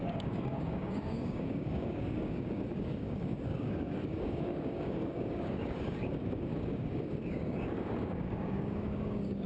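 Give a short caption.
Drift car's engine revving up and down through the corners, over a steady heavy rushing noise.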